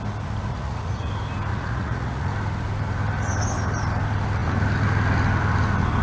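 Steady low engine or motor hum that grows slowly louder.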